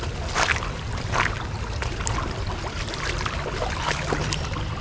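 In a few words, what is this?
wading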